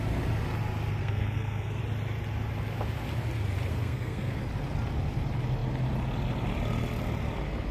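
A vehicle engine idling steadily, a low even hum.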